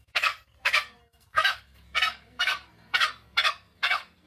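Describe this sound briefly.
Green junglefowl calls from a hunting-lure recording meant to draw in males.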